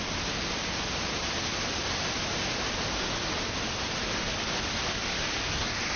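Heavy rain pouring down in a strong windstorm, a steady even hiss.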